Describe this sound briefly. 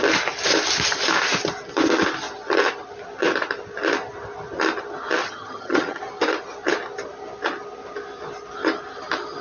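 A person chewing a chunk of compressed corn starch.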